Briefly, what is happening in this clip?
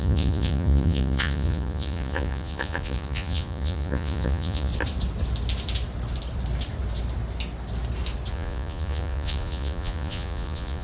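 Rain dripping during a storm: scattered drops tap close by over a steady low rumble.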